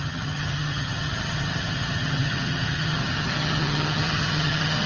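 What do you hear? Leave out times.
Pickup's diesel engine running under load on a chassis dynamometer, its pitch and level climbing slowly and steadily, over a loud steady hiss.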